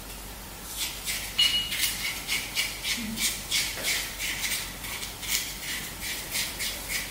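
Quick scraping strokes inside a porcelain mortar as it is worked, about three a second, starting about a second in.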